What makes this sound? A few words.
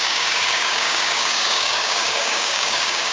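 frying food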